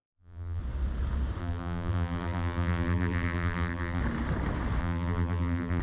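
A car driving: steady road and engine rumble with wind noise on the microphone, starting abruptly about half a second in.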